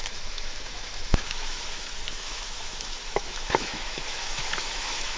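Curry leaves, green chillies, ginger and garlic sizzling in hot coconut oil in an earthenware pot, stirred with a wooden spatula that knocks against the pot a few times.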